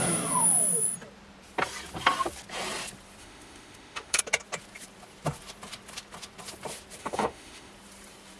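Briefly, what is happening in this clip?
Wood lathe running.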